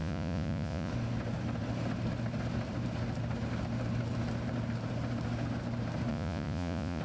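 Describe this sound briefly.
New Holland TX65 Plus combine harvester running steadily while cutting barley: a constant engine drone mixed with the noise of its header and threshing machinery.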